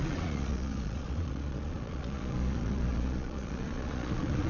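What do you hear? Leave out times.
VW Käfer buggy's air-cooled flat-four engine running under load while the buggy drives through deep sand.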